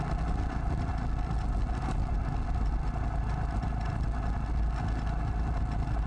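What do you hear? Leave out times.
Steady road noise from a moving vehicle: engine drone and heavy wind rumble with a steady mid-pitched hum, unchanging in level.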